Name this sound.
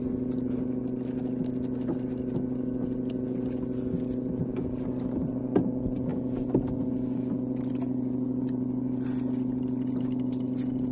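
boat engine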